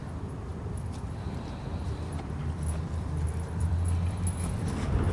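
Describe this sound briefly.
A dog giving a few short, high-pitched yips and whimpers.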